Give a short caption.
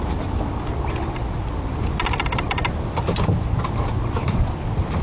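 Clicks, taps and knocks of fishing gear and a landing net being handled on a small boat's deck.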